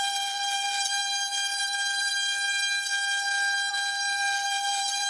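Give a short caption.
Eight-spindle CNC engraving router with all eight spindles cutting into fibreboard at once, giving a steady high-pitched whine with several evenly spaced overtones.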